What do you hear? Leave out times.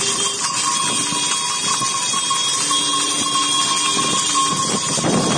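Steady rush of wind and road noise on the microphone while moving at speed beside a horse pulling a two-wheeled racing cart, with the horse's hooves and the cart's wheels on asphalt.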